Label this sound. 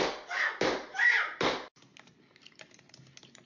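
typing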